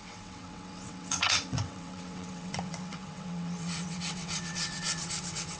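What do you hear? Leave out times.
Small knife cutting and scraping watermelon rind on a wooden chopping board: a handful of sharp taps and clicks of the blade on the board.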